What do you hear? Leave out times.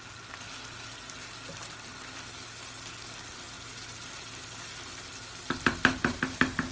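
Prawn and potato curry sizzling in a frying pan on a gas hob while a wooden spoon stirs it, with scattered small scrapes and clicks over a steady low hum.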